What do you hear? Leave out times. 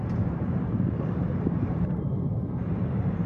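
Engines of passing work boats.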